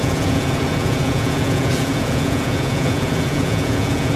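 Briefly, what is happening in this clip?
Minneapolis Moline corn sheller running steadily under load, shelling ear corn, together with the steady drone of a tractor engine.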